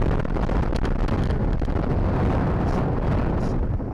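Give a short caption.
Loud, steady wind buffeting on the microphone of a camera riding on a moving vehicle, mixed with the vehicle's road noise; it drops off briefly a few times.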